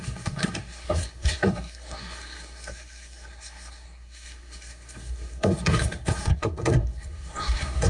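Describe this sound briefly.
Plastic drain parts knocking and clicking as white tailpiece sections and slip nuts are handled and fitted onto a sink's pop-up drain body.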